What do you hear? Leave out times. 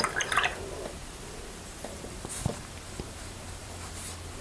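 Watercolor brush being rinsed in a water jar.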